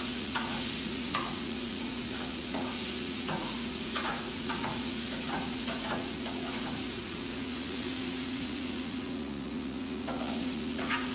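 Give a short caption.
Fish pieces and chopped vegetables sizzling in oil in a frying pan, with the irregular clicks and scrapes of a utensil stirring against the pan.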